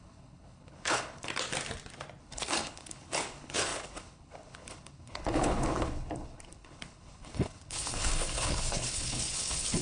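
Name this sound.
water tap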